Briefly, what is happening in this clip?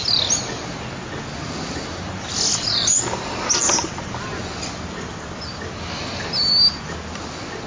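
Birds chirping and singing.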